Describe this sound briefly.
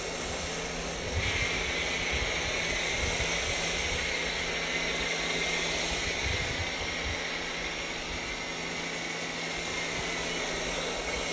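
Foam cannon on a Sun Joe electric pressure washer spraying foam onto vinyl siding: a steady hiss of spray.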